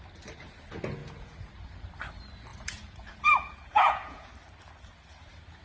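A dog barks twice in quick succession about halfway through, with a few faint knocks and rustles before the barks.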